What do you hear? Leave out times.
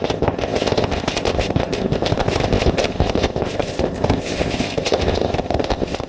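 Running footsteps crunching fast through thick dry leaf litter, a continuous crackling.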